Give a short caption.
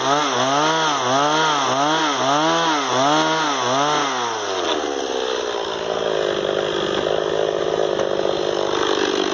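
Stihl two-stroke chainsaw running continuously and cutting into a softwood log, its engine pitch rising and falling again and again as the throttle and cutting load change.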